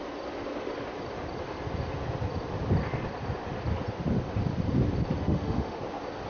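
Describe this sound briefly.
Insect chorus in open fields: a steady, faintly pulsing chirp.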